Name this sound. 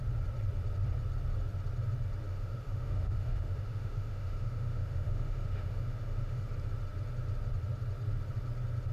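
engine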